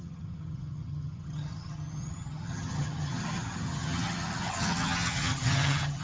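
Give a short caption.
Toyota 4x4's engine revving up and down under load, driven off-road through deep mud.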